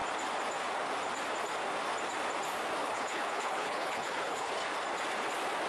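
Passenger train coaches rolling past at speed: a steady, loud rush of wheels on rails.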